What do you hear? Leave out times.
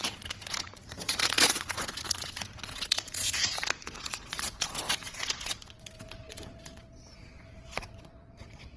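Foil wrapper of a Pokémon trading-card booster pack being torn open and crinkled in a run of crackling, rustling bursts.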